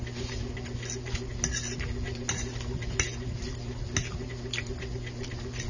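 Eating sounds: chewing a mouthful of stir-fried instant noodles (pancit canton) with wet mouth clicks, and a metal fork stirring and scooping through the noodles on a plate. A string of short sharp clicks, the loudest about three seconds in, over a steady low hum.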